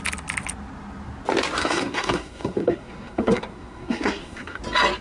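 Irregular short knocks and clatters in small clusters: kitchenware being handled, with a stainless steel cup lifted off a shelf.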